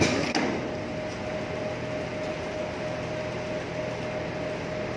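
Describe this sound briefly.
Automatic hot-melt leather edge-folding machine running with a steady hum and a held whine. Five bursts of clacking knocks come at irregular intervals as it works through its folding strokes.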